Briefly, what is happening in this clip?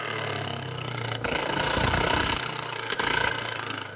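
Royal Enfield Bullet single-cylinder engine running with its exhaust led through a long pipe laid on the ground, revved repeatedly.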